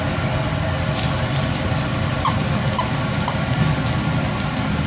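Squeaky dog toy squeaking three times, about half a second apart, as the whippet puppies bite it, over a steady low background hum.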